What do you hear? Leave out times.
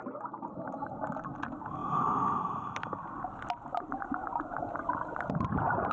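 Scuba diver breathing through a regulator, heard underwater.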